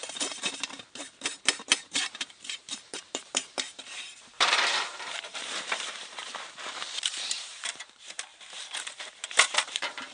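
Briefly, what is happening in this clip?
Thin sheet-metal panels of a packable camp wood stove being taken apart and stacked into their carry bag: a steady run of metal clinks, clanks and scraping as the plates knock and slide against each other.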